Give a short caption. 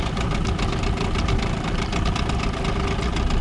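Small outboard motor running steadily at slow trolling speed, pushing the boat along smoothly.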